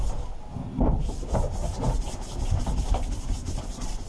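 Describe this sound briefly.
Fine sandpaper rubbed back and forth along a painted steel lawnmower handlebar in runs of quick strokes with short pauses between, taking off light rust and roughening the old paint so new paint will grip.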